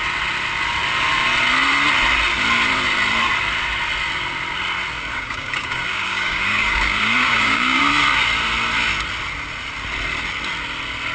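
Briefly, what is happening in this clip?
Yamaha dirt bike engine under way on a dirt trail, revving up and down again and again as the throttle is worked and gears change, with wind rushing over the helmet-mounted microphone.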